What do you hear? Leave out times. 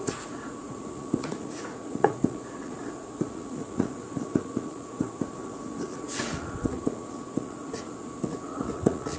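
Ballpoint pen writing on paper: faint, irregular scratches and taps of the pen strokes as words are written out by hand.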